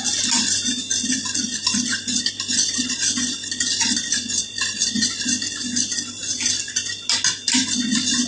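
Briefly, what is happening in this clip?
A wire whisk clicking and scraping against the inside of a stainless steel saucepan as milk and cream are stirred: a faint, rapid, irregular run of small metallic ticks.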